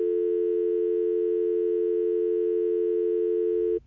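Telephone dial tone heard down the line once the caller has hung up: a loud, steady two-note hum, unbroken, that cuts off suddenly.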